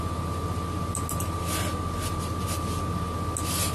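Computer mouse clicks: two close together about a second in and another near the end. Under them runs a steady low electrical hum with a faint thin whine.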